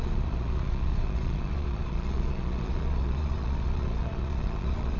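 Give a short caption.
Old tram's cab with a steady low mechanical rumble and hum while the tram stands still, even and unbroken throughout.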